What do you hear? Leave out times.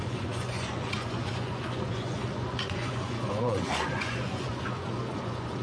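Pasta in a cream sauce cooking in a stainless steel skillet, sizzling and bubbling while a slotted spoon stirs it, with scattered clicks and scrapes of the spoon against the pan. A steady low hum runs underneath.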